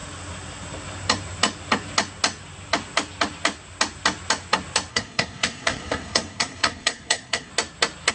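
A hammer strikes the steel pivot pin at a Case 580B backhoe's boom-cylinder eyelet, driving the pin in. There are about thirty sharp metallic blows at a steady four or so a second, starting about half a second in, each with a short ring.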